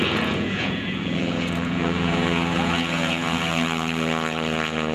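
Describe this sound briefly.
Stearman PT-17 biplane's seven-cylinder Continental radial engine and propeller running steadily on a low pass.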